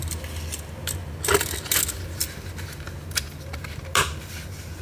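A fixed-blade knife and its leather sheath being handled: scattered leather scrapes and small clicks, then one sharp click about four seconds in as the sheath's snap fastener is pressed shut.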